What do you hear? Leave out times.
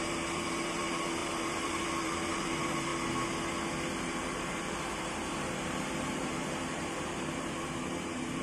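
CNC vertical machining center face-milling the top of a metal block under flood coolant: a steady spindle hum with the hiss of the cut and the coolant spray.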